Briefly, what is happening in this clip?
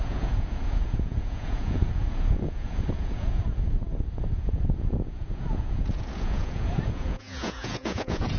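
Ocean surf surging over a rock ledge and pouring into a tidal pool: a continuous heavy rush of churning water with wind buffeting the microphone.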